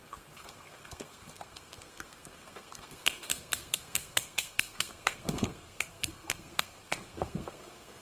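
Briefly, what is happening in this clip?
Rapid, evenly spaced metallic clicks or taps from hand tools on the pump's metal casing during reassembly.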